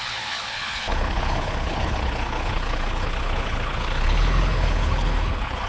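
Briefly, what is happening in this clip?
A truck engine running with a steady hum, its pitch drifting slowly lower.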